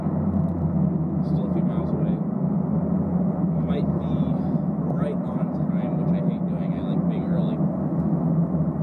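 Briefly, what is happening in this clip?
Steady, loud road and engine noise inside the cabin of a car moving at highway speed, a constant low rumble with no change in pitch.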